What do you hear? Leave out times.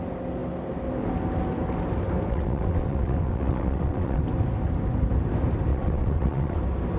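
Ro-ro passenger ferry manoeuvring to berth: its engines run with a steady hum over the rush of water churned up by its propellers.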